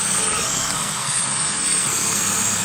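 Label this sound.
power drill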